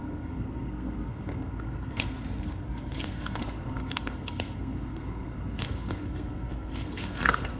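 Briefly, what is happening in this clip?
Paper booklet pages being handled and turned: faint scattered rustles.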